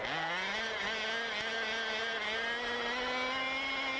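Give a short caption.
Two-stroke petrol engine of a large-scale FG Baja 4WD RC buggy running hard, its pitch rising and falling over and over as the throttle is blipped and held while the buggy drives.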